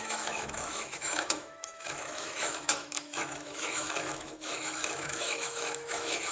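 Old hand-cranked pencil sharpening machine shaving a wooden pencil as the crank is turned: a steady dry rasping of the cutters on the wood, with scattered clicks from the mechanism.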